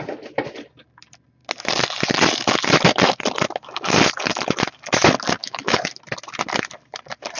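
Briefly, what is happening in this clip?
A trading card box and its foil pack being opened by hand: crinkling and tearing of the wrapper in two long stretches, with scattered clicks of handling between and around them.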